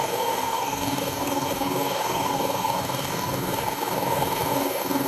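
Upright air compressor running and pumping up, its new 5 HP, 3450 rpm electric motor driving a three-cylinder pump, with a steady mechanical hum.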